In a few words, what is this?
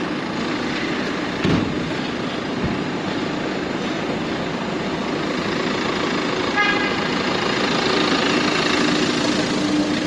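street traffic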